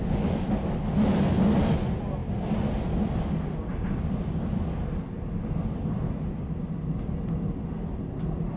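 Seoul Metro Line 5 subway train running between stations, heard from inside the car: a steady rumble of wheels and traction motors, swelling briefly about a second in.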